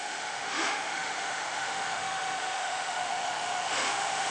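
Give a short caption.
Tamiya TGX 1/8-scale RC car's small two-stroke nitro glow engine running and revving up and down as the car is driven.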